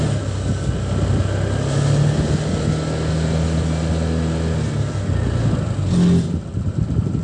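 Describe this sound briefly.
Small motorcycle engine running.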